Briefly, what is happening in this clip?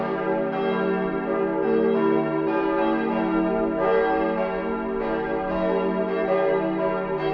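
Full peal of church tower bells, all bells swinging and ringing together as the call to the Sunday service. The strikes overlap in a dense, continuous run with no break.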